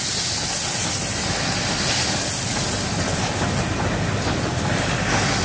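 Automated minifigure assembly-line machinery running: a steady hiss with a low hum underneath.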